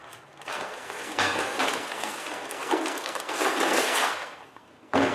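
Bar clamps and thin wooden strips handled on a plywood bending mold: rustling, scraping and a few sharp knocks in several spells.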